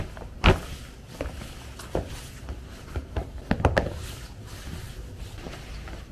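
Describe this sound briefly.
Scattered light knocks and clicks of things being handled.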